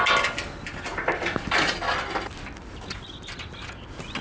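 Sheet-metal door-frame sections clanging together as they are set down and fitted. One loud ringing clang at the start is followed by lighter knocks and clatter for a couple of seconds, then it goes quieter.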